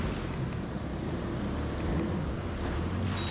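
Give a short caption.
Personal watercraft (jet ski) engine running under way through choppy surf, with a loud rush of wind and spray.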